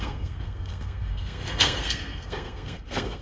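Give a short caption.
Steel farm gate panels clinking and rattling now and then as they are moved by hand, with a steady low hum underneath.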